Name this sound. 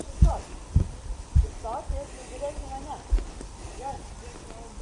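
footsteps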